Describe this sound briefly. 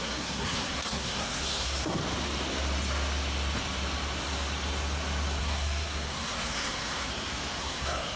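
Toilet-roll packing machine running: a steady mechanical hum with irregular sharp clacks and knocks from its moving parts, a few of them ringing briefly. A low rumble swells in the latter part.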